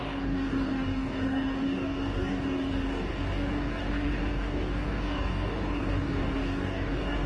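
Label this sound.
excavator engine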